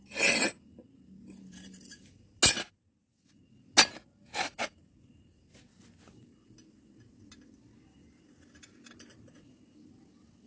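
Steel pipe and square steel tube clinking and knocking as they are handled and set against each other and the concrete floor: several sharp metallic knocks in the first five seconds, then only faint light ticks.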